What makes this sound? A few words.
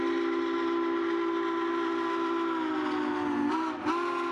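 steam whistle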